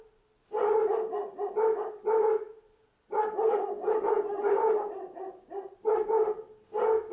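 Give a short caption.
A pack of dogs barking in fast, overlapping runs, broken by a few short pauses.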